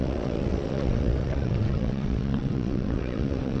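Steady, loud rush of turbulent water below a dam, with wind buffeting the microphone and a few faint ticks.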